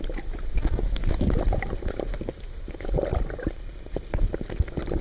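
Muffled gurgling and sloshing of river water heard by a camera held underwater, over a constant low rumble, with frequent knocks and thumps of water and handling against the camera.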